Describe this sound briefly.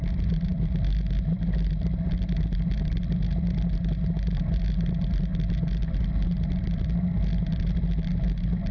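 Steady low rumble of wind buffeting and tyres rolling over gravel, picked up by a bike-mounted action camera on a moving mountain bike.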